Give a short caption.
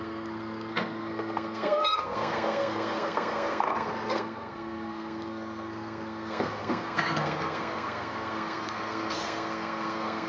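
Truck-mounted borewell drilling rig running: a loud, steady mechanical drone from its engine and drilling machinery, with sharp knocks here and there.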